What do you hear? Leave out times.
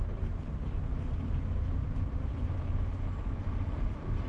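Steady low rumble of wind on a GoPro's microphone and tyre noise from a bicycle rolling over paving, with street traffic.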